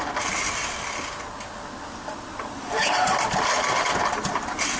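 1972 Briggs & Stratton 3.5 hp lawnmower engine with no exhaust fitted, being pull-started: a sputter dies away just after the start, then about three seconds in it fires in a rapid string of sharp pops for a second and a half or so and dies again. It is a hard-starting old engine that catches but won't keep running.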